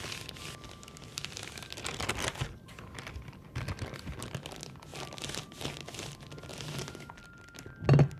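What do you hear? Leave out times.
Baking parchment crinkling and rustling in irregular strokes as it is handled and folded over a cream-filled cake sheet.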